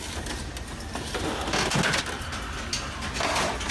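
Plastic VCR case being handled and shifted on a store shelf, with one sharp knock about halfway through and a softer scrape near the end, over a steady low hum.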